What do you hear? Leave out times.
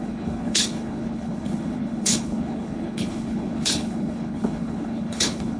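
Plier-style dog nail clippers snipping through a small dog's nails.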